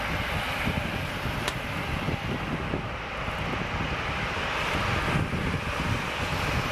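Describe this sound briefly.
Twin-turboprop airliner's engines and propellers running as it heads away down the runway, a steady, continuous noise, with wind buffeting the microphone.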